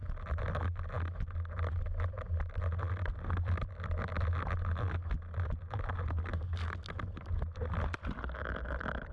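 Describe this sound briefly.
Wind buffeting the microphone of an action camera mounted on a windsurf rig, with water rushing and spraying as the board planes over choppy sea. The sound is a steady heavy rumble with constant rough crackles.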